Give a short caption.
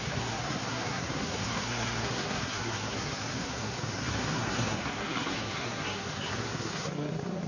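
Street traffic: motorcycle tricycles passing with their small engines running, over a steady traffic hum.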